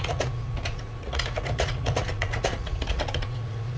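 Typing on a computer keyboard: a steady run of quick keystrokes over a low, steady background hum.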